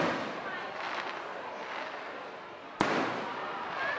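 Aerial firework shells bursting: a sharp bang right at the start and another about three seconds later, each followed by a fading echo.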